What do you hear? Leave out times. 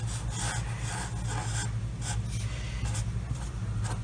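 Black Sharpie marker drawing on paper: faint, irregular short scratchy strokes of the felt tip across the sheet, over a steady low hum.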